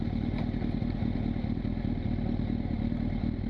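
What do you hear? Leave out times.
Honda CB1000SF's inline-four engine running steadily at constant revs.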